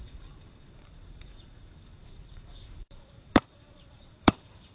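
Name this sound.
brick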